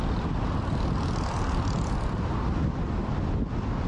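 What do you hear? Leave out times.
Steady road and wind noise of a car driving along a motorway. The noise swells briefly several times, as of other traffic going by.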